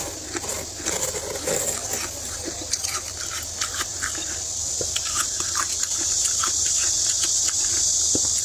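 Thick freezer frost crunching and crackling in many small crisp crunches as it is scooped out, over a steady hiss that grows louder in the second half.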